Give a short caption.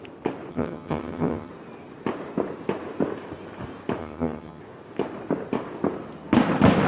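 Fireworks display going off.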